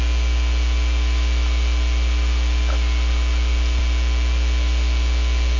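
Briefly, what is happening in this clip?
Steady low electrical hum with faint hiss.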